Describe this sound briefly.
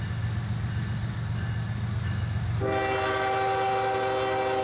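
Diesel locomotives of a loaded ballast train rumbling steadily as they approach.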